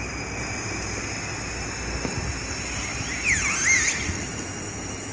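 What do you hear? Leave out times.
Steady high-pitched chirring of insects such as crickets or cicadas.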